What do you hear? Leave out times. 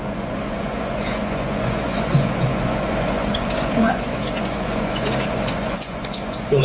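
Two people chewing puffed caramel maple corn snacks.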